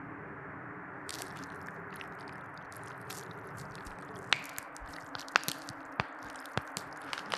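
A steady hiss, then from about one and a half seconds in, irregular crunches and sharp snaps like biting and chewing, with a few louder snaps towards the middle and near the end.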